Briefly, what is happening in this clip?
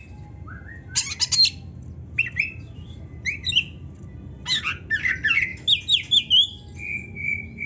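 Oriental magpie-robin (kacer) singing loudly and continuously: rapid, varied phrases of quick sweeping whistles, chirps and harsh squawky notes.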